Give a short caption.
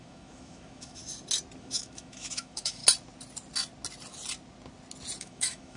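Thin aluminium sheet cut from a beer can being handled and bent by hand on a wooden desk: scattered sharp crinkles, clicks and light taps in several clusters, with quieter gaps between.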